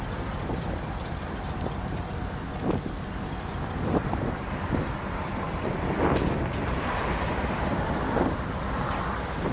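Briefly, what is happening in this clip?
Gusty wind buffeting the microphone: a continuous low rushing that swells and eases.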